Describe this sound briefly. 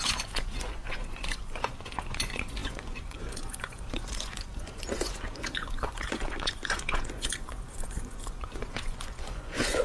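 Close-miked cracking and crunching of cooked lobster shells being pulled apart by hand, with biting and chewing of the meat, in irregular crackles.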